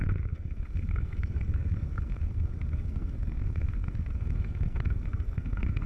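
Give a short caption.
Inside a vehicle driving on a dirt road.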